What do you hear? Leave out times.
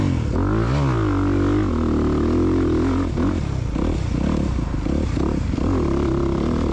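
Off-road dirt bike engine revving hard and easing off over and over as it rides, its pitch rising and falling without a break.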